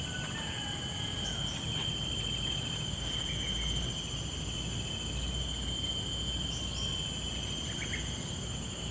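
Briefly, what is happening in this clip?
Steady outdoor insect chorus, a continuous high trilling at a few fixed pitches.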